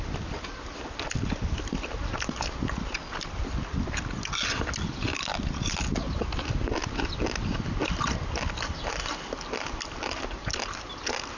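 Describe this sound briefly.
Close-up chewing and crunching of food: many irregular crisp clicks and crunches with no steady rhythm.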